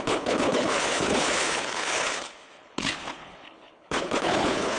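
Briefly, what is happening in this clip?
Professional fireworks display.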